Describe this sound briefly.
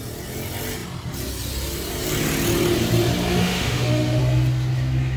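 A motor vehicle passing by.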